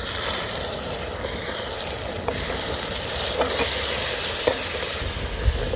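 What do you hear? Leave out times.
Cabbage and a fish and egg mixture sizzling and simmering in a metal pot over a wood fire. A wooden spatula stirs and taps against the pot.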